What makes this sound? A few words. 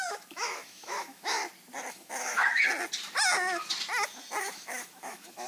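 puppy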